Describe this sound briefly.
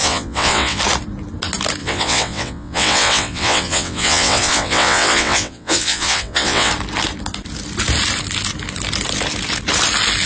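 Plastic packaging and cellophane bags crinkling as hands handle and arrange small wrapped items in a cardboard mailer box, in irregular crackles and rustles.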